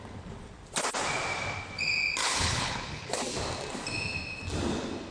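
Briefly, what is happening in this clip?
Badminton rally: several sharp racquet hits on the shuttlecock.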